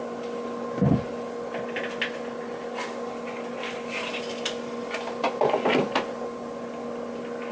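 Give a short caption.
Steady electrical hum throughout, with handling noise from a necklace and its jewelry gift box.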